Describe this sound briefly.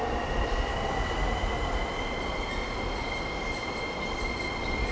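E231 series electric commuter train pulling into a station platform and braking to a stop: a steady rumble of wheels on rail.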